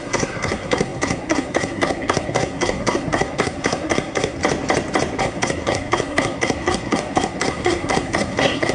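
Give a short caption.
Small walking-beam Stirling engine running, its flywheel and linkage clicking in a fast, steady rhythm.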